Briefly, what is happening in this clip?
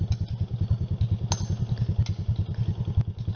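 Motorcycle engine running steadily while riding along a road.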